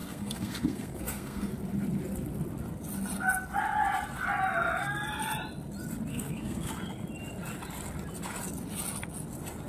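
A rooster crowing once, one call of about two seconds that starts about three and a half seconds in, over low steady background noise.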